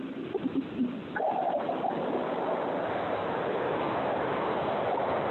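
Squirrel-cage blower on a maple-sap evaporator's steam-away preheater coming on about one and a half seconds in and then running as a steady rushing noise, forcing air up through the incoming raw sap to make a mock boil.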